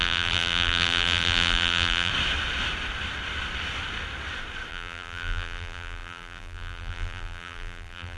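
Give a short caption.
Mountain bike rolling down a loose gravel track, with wind buffeting the microphone and the tyres hissing and crunching over the stones.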